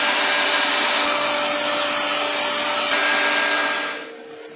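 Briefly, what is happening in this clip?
Wood lathe running while a turning tool cuts into the spinning wood.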